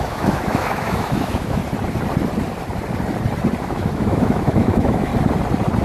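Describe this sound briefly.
Small sea waves breaking and washing up over a sandy shore, with wind buffeting the microphone.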